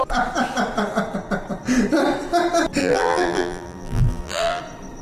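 A woman laughing in short repeated bursts, then more softly, with a brief low thump about four seconds in.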